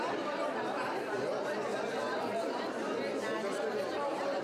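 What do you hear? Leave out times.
Chatter of many people talking at once, overlapping voices with no single speaker standing out.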